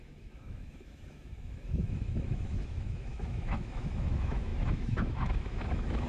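Mountain bike rolling fast down sandy dirt singletrack: a rough rumble of tyres on sand with the bike rattling, louder from about two seconds in. Several sharp clicks and knocks from the bike come through over bumps.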